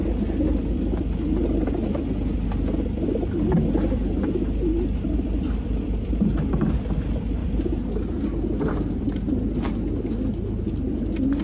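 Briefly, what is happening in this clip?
Many racing pigeons cooing together inside the crates of a pigeon transport trailer, a continuous overlapping murmur, with scattered small clicks and knocks from the metal crates.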